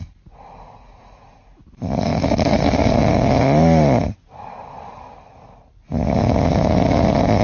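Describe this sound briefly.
Snoring from a sleeping red squirrel.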